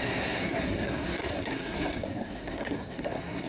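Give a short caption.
Hailstorm with heavy rain.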